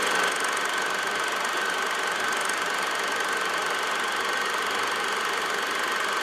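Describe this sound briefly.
Film projector running: a steady mechanical whir with a constant high whine, unchanging throughout.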